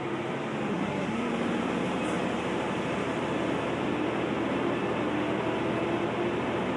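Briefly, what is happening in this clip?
Running sound inside a Kanto Railway KiHa 2200 series diesel railcar.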